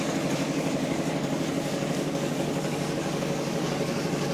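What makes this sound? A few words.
peanut splitting machine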